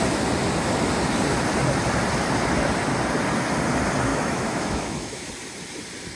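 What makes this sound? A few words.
rapids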